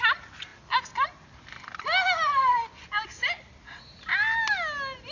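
High-pitched vocal sounds: short swooping chirps, then two long calls that fall in pitch, about one and a half and four seconds in, with a few more quick chirps near the end.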